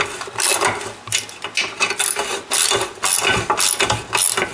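Socket ratchet clicking in short bursts, about two or three a second, as muffler bolts are tightened into new Heli-Coil thread inserts in an engine's exhaust port.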